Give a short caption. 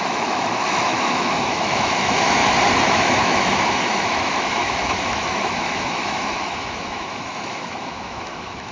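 Small surf breaking and washing over the shallows at the water's edge.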